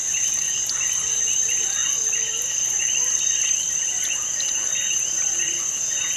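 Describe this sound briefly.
Continuous insect chirping, like crickets, with rapid even pulsing and a steady high tone above it.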